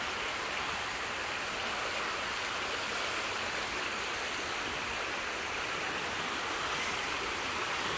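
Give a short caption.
Mountain stream rushing over rocks.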